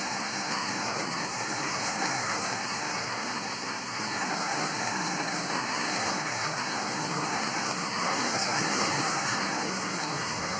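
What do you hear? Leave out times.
Heavy rain pouring down in a storm.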